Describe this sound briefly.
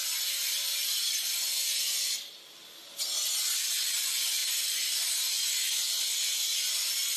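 4-inch cordless angle grinder cutting into concrete along a crack.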